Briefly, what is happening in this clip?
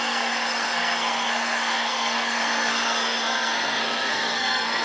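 Electric heat gun blowing steadily with a high whine, warming the freshly applied headlight protection film.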